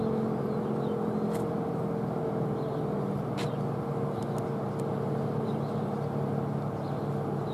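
ACA P-10 single-tone rotating outdoor warning siren sounding a steady, loud tone as its horn turns, part of a full attack test cycle.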